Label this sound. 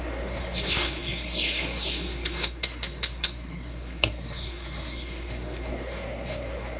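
bird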